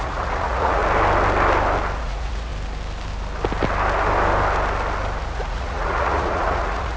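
Surf washing onto a beach, a rush of noise that swells and fades about every two and a half seconds, over the steady low hum of an old film soundtrack. Two light clicks come just before three and a half seconds in.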